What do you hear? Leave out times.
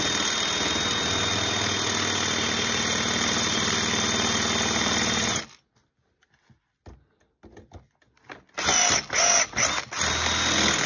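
Cordless drill boring into the front of an Ultion 3* Diamond euro cylinder lock held in a vise, drilling through toward the lock's firing pin.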